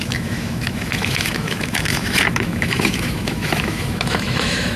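A sheet of paper being handled and unfolded: a scatter of small crackles and rustles over a steady low hum.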